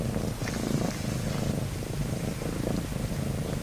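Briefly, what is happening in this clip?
A cat purring steadily and faintly while kneading its plush bed.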